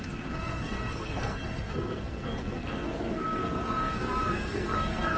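A parked jet airliner's machinery humming steadily with a high, even whine, heard at the open cabin door.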